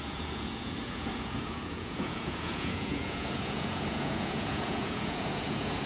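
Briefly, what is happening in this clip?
Electric suburban passenger train moving through the station, a steady rumble.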